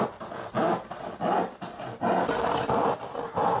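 Handsaw cutting through a wooden board with steady back-and-forth strokes, about one and a half strokes a second.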